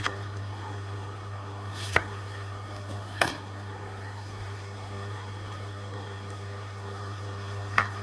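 Angel 8500 stainless-steel twin-gear slow juicer's motor humming steadily at low volume, with a few scattered sharp knocks of a knife on a wooden cutting board.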